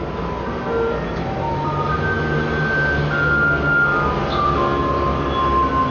Rende 2nd Rd., Bade Dist. - Clear trash time
Clear trash time, Garbage truck arrived, traffic sound, Zoom H2n MS+XY+ Spatial audio
Bade District, Taoyuan City, Taiwan, 28 November 2017